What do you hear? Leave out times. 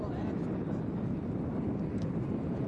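Wind buffeting the microphone, with distant voices of players and spectators on the field.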